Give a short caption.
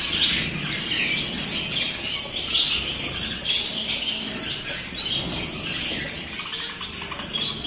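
Gouldian finches calling.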